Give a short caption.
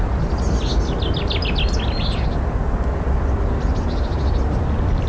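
Small songbirds chirping and trilling in several short, quick phrases of high notes over a steady low outdoor rumble.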